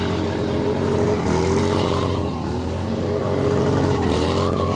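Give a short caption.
Motorcycle doing a burnout.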